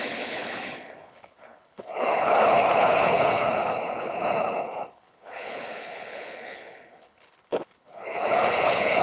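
A man's slow, deep breathing: four long breaths, the second about three seconds long, with short silent pauses between them.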